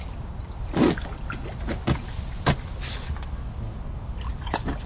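A hooked carp being played close in to the bank, thrashing at the surface: a few short splashes over a steady rumble of wind on the microphone.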